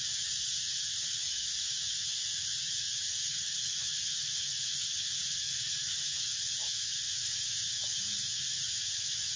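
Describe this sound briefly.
Steady, loud, high-pitched insect drone that goes on without a break, over a low rumble.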